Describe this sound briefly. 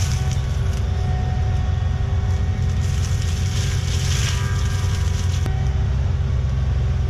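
ASV RT-120F compact track loader running under load with its Prinoth M450s forestry mulcher head spinning, a steady drone and hum as the drum grinds through dense shrubs. The shredding noise swells and drops as branches are fed in and the head is lifted.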